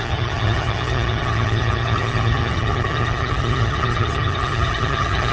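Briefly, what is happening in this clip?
Komatsu crawler bulldozer's diesel engine running steadily with a heavy, deep rumble.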